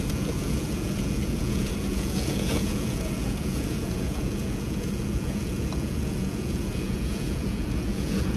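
Beef sizzling on the mesh grate of a gas-fired yakiniku table grill, over a steady low rumble.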